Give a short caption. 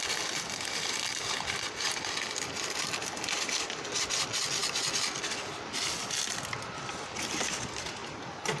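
Foil instant-coffee sachet crinkling as it is squeezed and shaken out into a steel bowl of water.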